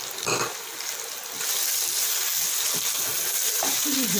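Chicken with curry leaves sizzling in a frying pan while being stirred with a wooden spatula; a single knock about half a second in, and the sizzle grows louder about one and a half seconds in as the stirring starts.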